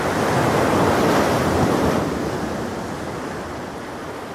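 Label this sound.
ocean waves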